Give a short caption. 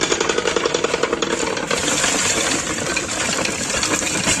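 Stationary diesel engine running steadily with a fast, even knocking beat, driving a belt-driven centrifugal water pump.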